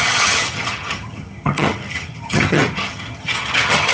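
Picture-hanging wire being wrapped around a hanger on the back of a wooden picture frame: a scraping rub for about the first second, then two sharp clicks about a second apart.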